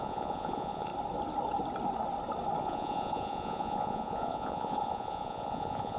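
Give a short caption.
Underwater ambience in a strong current: a steady rush of moving water on the camera housing.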